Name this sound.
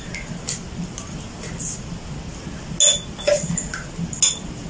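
clinking dishes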